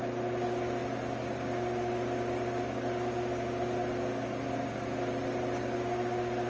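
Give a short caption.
Steady hum of a running electric shop fan.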